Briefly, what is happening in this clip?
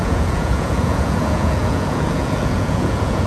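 Steady city traffic noise: an even, low rumble and hiss of vehicles with no separate events standing out.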